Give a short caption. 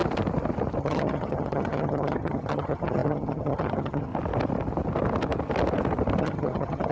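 Heavy wind buffeting the microphone at freeway speed on a Harley-Davidson motorcycle, with the engine and road noise running steadily underneath.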